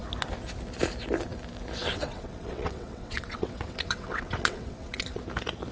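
Biting and chewing a soft, sugar-dusted, cream-filled doughnut, with many small, irregular mouth clicks.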